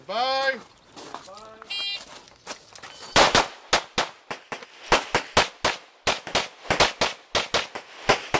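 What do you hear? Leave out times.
A shot-timer start beep.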